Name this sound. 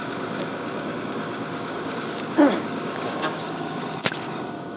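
truck engine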